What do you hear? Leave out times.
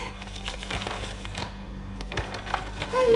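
Paper being handled and unfolded, with rustling of paper and bedclothes.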